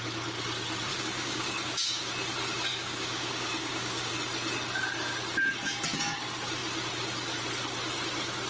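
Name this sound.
truck engine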